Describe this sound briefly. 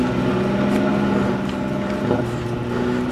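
A truck engine running and revving as it drives over rough ground.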